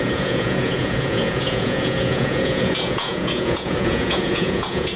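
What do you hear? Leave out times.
Stir-frying in a carbon-steel wok on a restaurant gas wok burner: the burner runs with a steady rush while the metal spatula clatters and scrapes against the wok.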